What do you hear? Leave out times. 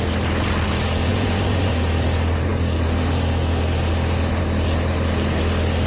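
ATV engine running at a steady, unchanging speed while riding, with wind and terrain noise over it.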